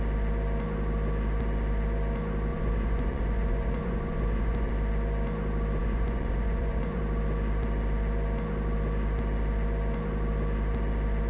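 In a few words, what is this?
car engine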